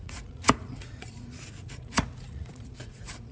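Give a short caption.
Flat-bladed hoof shovel slicing through donkey hoof horn and striking the wooden block beneath.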